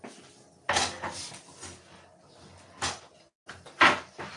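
Kitchen cupboard doors opening and shutting off to the side, with a few knocks. The loudest knock comes near the end, another about a second in.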